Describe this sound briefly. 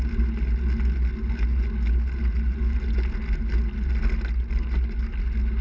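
Steady low wind rumble on the microphone, mixed with tyre and road noise, from a handbike riding at speed on asphalt.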